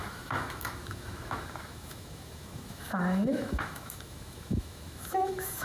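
Small, light clicks and taps of paper cutouts being picked from a plastic tray and set down on a paper worksheet on a table. A woman's voice speaks quietly twice, a little past the middle and near the end.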